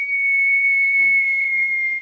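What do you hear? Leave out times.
Two bursts of rasping, rubbing noise.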